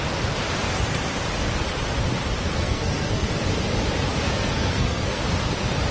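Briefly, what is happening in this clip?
Surf washing in over rocks and sand at the water's edge, a steady rush, with heavy wind buffeting on the microphone.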